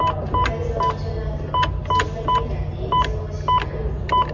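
Keypad of an NTT Docomo Widestar II simple payphone being pressed key by key: each press gives a click and a short single-pitched beep, nine in all, coming in three groups of about three. A steady low hum runs underneath.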